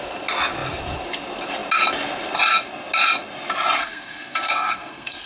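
A metal spoon stirring in a cooking pot, clinking against its side in a series of sharp metallic clinks, loudest about one and a half seconds in.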